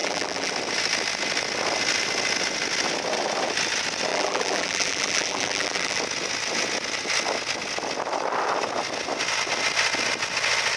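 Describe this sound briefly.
International B-275 tractor's four-cylinder diesel engine running steadily under load as it pulls a plough through the soil, with a fast crackling clatter.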